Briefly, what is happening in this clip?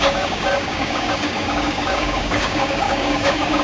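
Prusa MK4 3D printer printing at speed on input-shaping firmware: its stepper motors whine in tones that keep shifting as the print head moves. Small ticks come through over a steady hiss.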